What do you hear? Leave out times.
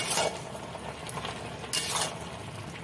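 Flat metal spatula stirring vegetables in a large aluminium wok, striking and scraping the pan in a few sharp clinks over a steady low hiss.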